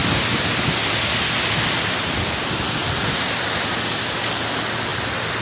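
Steady rush of water from a waterfall running high after a typhoon, an even hiss-like noise with no breaks.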